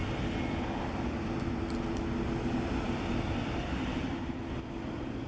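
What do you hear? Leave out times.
A line of police cars and SUVs driving past, their engines and tyres making a steady, continuous sound.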